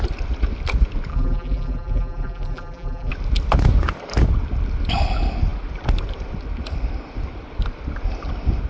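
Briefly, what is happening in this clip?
Wind buffeting the microphone over water lapping against a small outrigger boat, with scattered light clicks of fishing line and tackle being handled.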